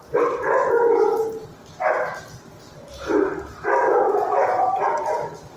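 Dogs barking repeatedly in a shelter kennel room, about six loud barks spread over the few seconds, each trailing off in echo.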